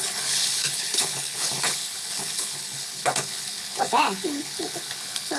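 Steel spoon stirring a brinjal masala frying in a kadai over a steady sizzle, clinking and scraping against the pan about once a second.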